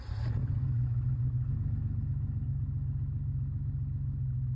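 BMW M30 3.5-litre straight-six engine catching on the starter in the first half-second, then running steadily, after about five years without being started.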